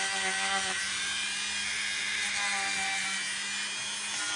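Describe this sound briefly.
Dremel 4200 rotary tool running with an abrasive bit, grinding and rubbing through the paint on grooved wood to give a distressed, worn look. The motor's whine holds steady.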